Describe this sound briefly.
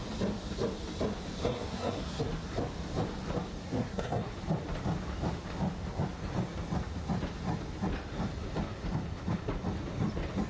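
Steam train running past, with rhythmic beats and wheels clattering on the rails.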